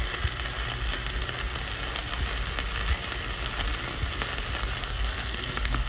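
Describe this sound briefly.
Stick-welding arc on steel plate, a steady frying crackle with fine pops, over a low steady hum.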